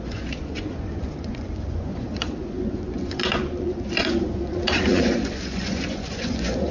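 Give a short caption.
Long-handled loppers cutting dead branches overhead.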